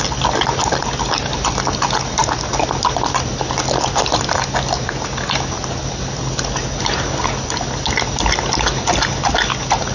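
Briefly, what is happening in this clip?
Dog lapping up a runny blended banana and Korean melon purée from a wooden bowl: a steady stream of wet licking and slurping clicks.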